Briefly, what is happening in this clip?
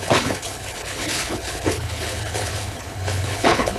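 Handling of a black leather handbag.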